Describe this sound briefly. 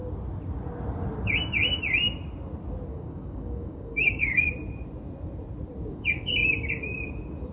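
Birdsong.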